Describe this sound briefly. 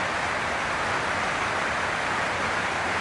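Steady rain falling, a dense, even hiss that holds unchanged throughout.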